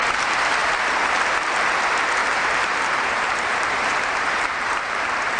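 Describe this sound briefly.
Large audience applauding steadily.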